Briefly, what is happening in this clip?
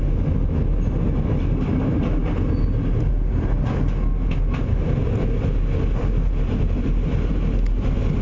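Passenger train running along the track, heard from inside the carriage: a steady rumble of wheels and running gear.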